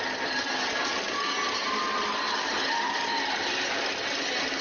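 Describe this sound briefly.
Crowd cheering and shouting over a continuous dense rattling clatter of hand-spun ratchet noisemakers.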